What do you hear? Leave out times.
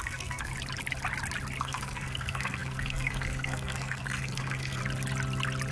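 Shallow forest stream trickling and bubbling over gravel.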